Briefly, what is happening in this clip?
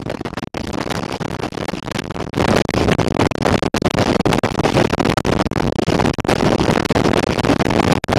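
Strong storm wind buffeting the microphone in gusts, a loud rushing roar that surges and eases.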